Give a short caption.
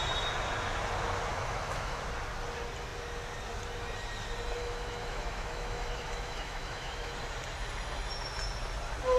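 Busy city street traffic.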